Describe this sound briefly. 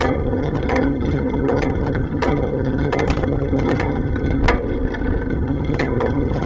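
Bicycle rolling over pavement, heard through an action camera's sealed waterproof case: a steady muffled rumble with frequent irregular clacks and knocks from bumps passed through the bike frame.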